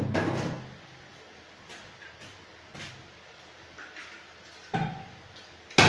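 Several sharp knocks and clatters a few seconds apart. The loudest comes about six seconds in, and it and the one just before it ring briefly.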